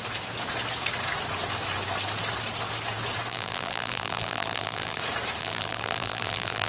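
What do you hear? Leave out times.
Steady rain hissing.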